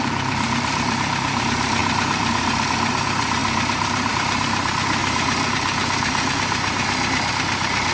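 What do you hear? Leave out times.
Engine of a small tracked crawler carrier running steadily as the machine drives along.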